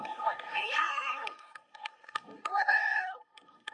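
Two long, held shouts from the sideline or field, high-pitched and wordless: one about a second in, one near the end. Scattered sharp clicks between them.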